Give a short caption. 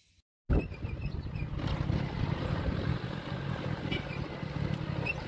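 A Hero Splendor motorcycle's single-cylinder four-stroke engine running steadily as it is ridden, with wind noise on the microphone.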